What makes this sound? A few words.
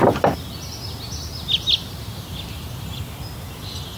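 yawn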